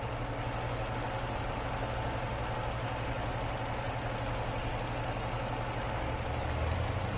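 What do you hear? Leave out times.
Small airbrush air compressor running with a steady, even motor hum: a low drone with a few fainter steady tones above it.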